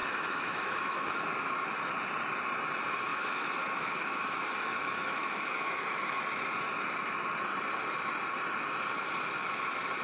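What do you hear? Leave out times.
Gas torch flame hissing steadily while it heats a brass cup of brass chips from below to temper a steel die.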